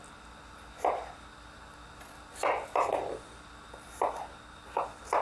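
Kitchen knife chopping a carrot into chunks on a wooden cutting board: about eight sharp knocks of the blade onto the board, spaced unevenly.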